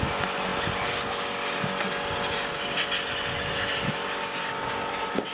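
Radio-controlled 2wd electric off-road buggies racing around a dirt track, a steady mix of motor whine and tyre noise from several cars.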